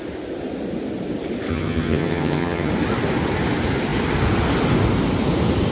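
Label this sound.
ocean waves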